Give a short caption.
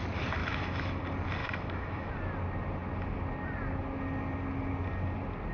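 Steady low hum of a distant motor over wind and water noise.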